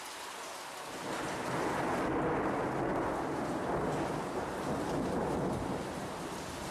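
A long roll of thunder over steady rain: the rumble builds about a second in, holds for several seconds and fades away near the end.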